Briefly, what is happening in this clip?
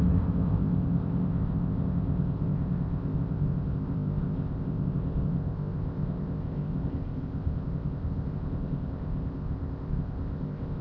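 Steady road and wind noise of a BMW i3 electric car driving at speed, with no engine note.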